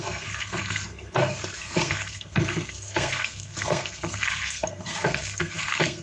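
Hand mixing cauliflower florets with gram flour, spices and a little water in a glass bowl: faint, irregular wet crackling and rustling as the damp mixture is squeezed and turned.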